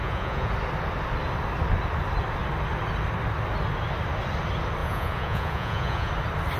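Steady outdoor background noise: a low rumble with an even hiss above it, and a few faint high ticks near the end.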